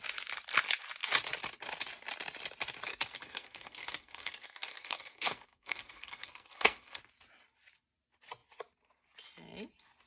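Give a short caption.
Clear cellophane packaging crinkling and tearing as it is pulled open.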